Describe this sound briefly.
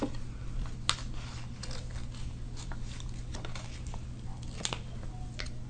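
Scattered light clicks and crinkles of a paper sticker sheet and a cardboard playset box being handled, over a steady low hum.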